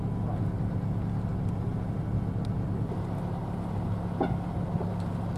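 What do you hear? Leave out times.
Steady low machine hum, even and unchanging, with a low rumble beneath it and a few faint ticks.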